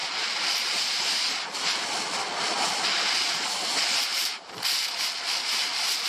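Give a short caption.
Skis sliding and turning on packed snow, a steady scraping hiss mixed with wind noise on the microphone.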